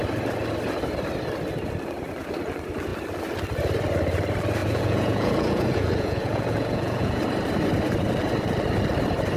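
Motorbike engine running while riding, with wind buffeting the microphone; it gets louder from about three and a half seconds in.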